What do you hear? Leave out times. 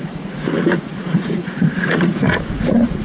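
Scattered light knocks, clicks and scrapes of gear being handled in a small boat, over a low, even background of wind and water.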